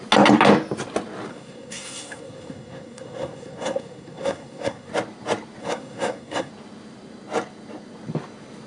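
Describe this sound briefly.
Wooden pedal parts and a threaded rod being handled and fitted together: scattered knocks and clicks with several short scraping stretches of metal and wood rubbing.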